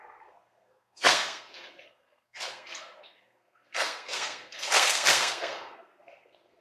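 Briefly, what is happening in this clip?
Plastic zip-top bag crinkling and rustling in about five short bursts, separated by quiet, as raw chicken legs and thighs are put into it.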